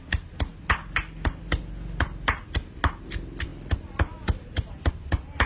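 Stone pestle pounding chillies, shallots and garlic in a granite mortar: a steady run of sharp knocks, about four a second.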